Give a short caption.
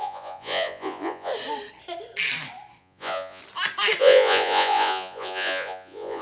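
A baby laughing hard in four long bouts of belly laughter, with shorter giggles in the pauses between.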